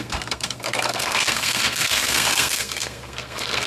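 Packaging being rustled and crinkled by hands unpacking a box: a run of irregular crackles and clicks, busiest through the middle.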